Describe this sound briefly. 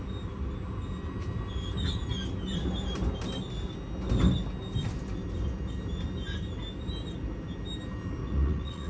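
Passenger train running at speed, heard from inside the carriage.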